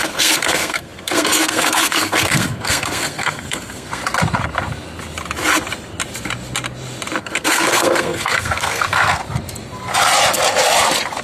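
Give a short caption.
Hand mitre saw cutting through white plastic cable trunking: rasping back-and-forth saw strokes in several runs, with short pauses between them.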